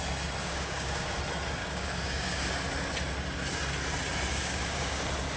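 Diesel semi-truck engine running with a steady low rumble as the tractor-trailer creeps down the steel unloading ramps off a railroad flatcar.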